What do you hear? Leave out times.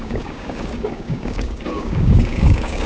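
Mountain bike being ridden along a dirt trail: tyres rolling over the ground, wind buffeting the microphone, and scattered sharp rattles and knocks from the bike over bumps.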